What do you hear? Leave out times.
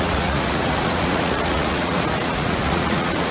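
Steady rushing of the flooded Kyll river, fast turbid floodwater churning past submerged bushes and buildings in a continuous even roar of water.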